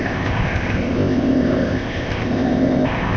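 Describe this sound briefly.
Enduro motorcycle engine heard from on board, revving up and falling back again and again as the bike is ridden along a trail, its pitch climbing through each run with short drops between, over a steady low rumble.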